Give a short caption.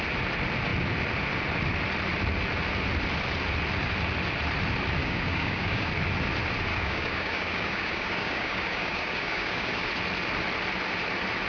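Heavy thunderstorm rain pouring down, a loud steady hiss.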